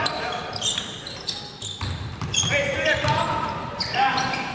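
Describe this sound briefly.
A basketball bouncing on a hardwood gym floor, repeated sharp impacts as it is dribbled, with players' voices calling out over it.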